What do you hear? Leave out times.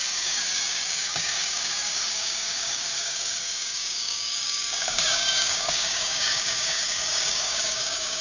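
Small cordless electric screwdriver whirring as it backs out the Phillips screws of a laptop's bottom cover.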